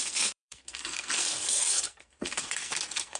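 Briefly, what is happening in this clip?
Paper and cardboard packaging crinkling and rustling as a gift box is opened by hand, dense with small crackles.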